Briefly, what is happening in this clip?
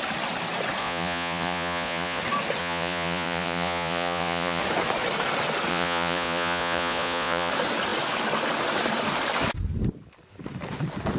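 Small rocky brook running over stones.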